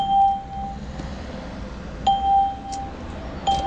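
Ticket vending machine touchscreen beeping as it is tapped: three single steady mid-pitched beeps, each under a second long, the second about two seconds after the first and the third just over a second later, over a low steady background hum.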